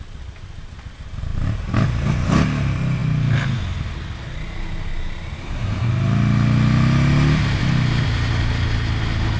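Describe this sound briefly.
Motorcycle engine heard on board while riding, its pitch rising and falling repeatedly as it accelerates, shifts and slows through bends, with wind rushing over the microphone.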